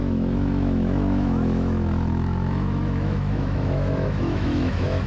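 ATV engine running under way, its pitch rising and falling with the throttle.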